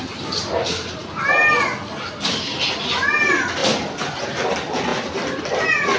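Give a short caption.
An animal's short, high-pitched calls, each rising and falling in pitch, repeated about half a dozen times with pauses between.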